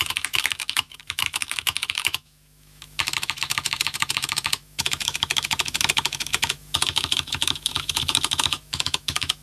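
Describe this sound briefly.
Fast, continuous typing on a Corsair Strafe mechanical keyboard with Cherry MX Brown switches and thin double-shot ABS keycaps: a dense run of keystroke clacks.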